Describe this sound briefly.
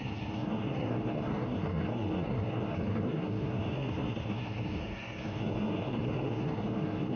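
A freight train of tank wagons running past close by.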